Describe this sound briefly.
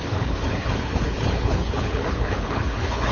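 Freight train of covered grain hopper cars rolling past: a steady heavy rumble of steel wheels with rhythmic clacking over the rail joints, and a few brief high wheel squeals.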